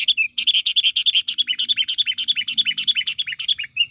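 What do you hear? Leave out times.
Sooty-headed bulbuls (kutilang) calling in rapid, loud chattering runs.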